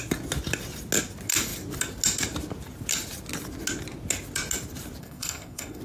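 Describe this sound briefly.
Balisong (butterfly knife) being flipped: its metal handles clack and click against each other and the blade in quick, irregular runs.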